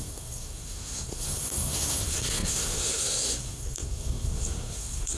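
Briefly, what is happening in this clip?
Hand-handling of a small fish on the ice.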